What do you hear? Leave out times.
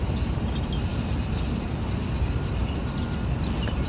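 Outdoor ambience: a steady low rumble with a few faint, brief bird chirps scattered through.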